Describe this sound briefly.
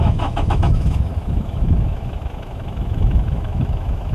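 A vehicle's engine running, with irregular low rumbling gusts of wind on the microphone and some voices in the background.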